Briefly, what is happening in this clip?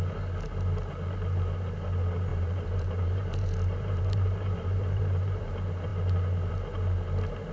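Bowrider speedboat running at cruising speed: a steady low engine rumble mixed with wind over the microphone, rising and falling a little in loudness.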